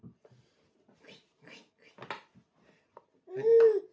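A baby's loud, high-pitched squeal about three and a half seconds in, rising and falling, followed by another starting near the end. Only a few faint short sounds come before it.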